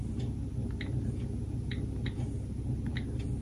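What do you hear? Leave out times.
iPad on-screen keyboard key clicks as a URL is typed: about a dozen faint, short ticks at an uneven typing pace, over a steady low room hum.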